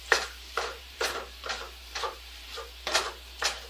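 A silicone spatula scraping and chopping through crumbled breakfast sausage in a cast iron skillet, in short strokes about two a second, breaking up the meat as it cooks.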